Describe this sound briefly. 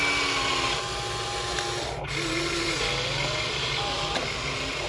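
Electric gear motors of a radio-controlled toy excavator whining as it lifts its boom, swings and digs sand. The whine shifts up and down in pitch as each movement starts, changes and stops.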